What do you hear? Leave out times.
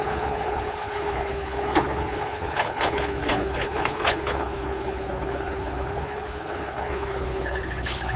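Heavy diesel earthmoving machinery running steadily, with a constant whine over the engine rumble.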